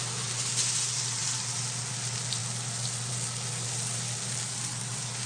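Salsa-dipped pambazos frying in hot oil in a large nonstick pan, a steady sizzle with a few small crackles of spitting oil. A steady low hum runs underneath.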